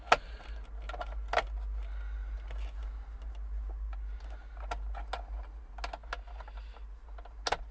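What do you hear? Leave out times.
Irregular sharp clicks and knocks of hard parts being handled and fitted at a tractor's steering wheel and column while an auto-steering motor kit is mounted, about ten clicks spread unevenly.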